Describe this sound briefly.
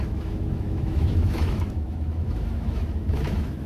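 Scania N230UD OmniCity bus under way, heard from inside: its diesel engine and ZF automatic gearbox running with a heavy low rumble, the engine note rising and falling. Occasional short knocks come from the body.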